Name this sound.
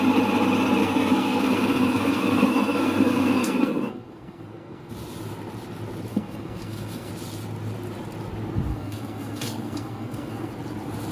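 flour mill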